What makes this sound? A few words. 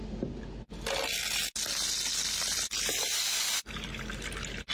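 running water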